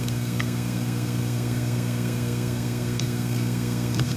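Steady low electrical hum with a few faint ticks, the clearest about three seconds in.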